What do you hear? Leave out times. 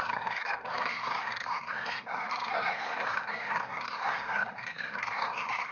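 A large flock of cranes calling together.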